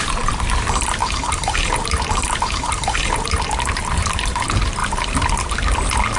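A thin stream of water from a bamboo spout trickling steadily into a stone tsukubai basin, with many small irregular splashes.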